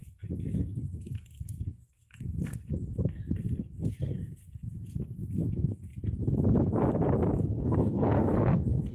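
Footsteps of a person walking on a concrete sidewalk, heard close on a handheld camera's microphone as a run of dull steps a few times a second. They thin out briefly about two seconds in and grow louder near the end.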